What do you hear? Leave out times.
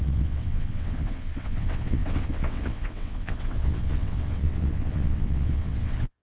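Wind buffeting the microphone of a helmet-mounted camera on a mountain bike descending dirt singletrack, a loud low rumble with scattered clicks and knocks from the ride.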